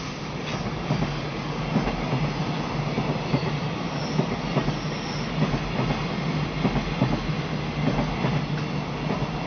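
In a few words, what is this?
freight train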